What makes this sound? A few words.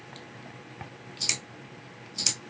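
computer mouse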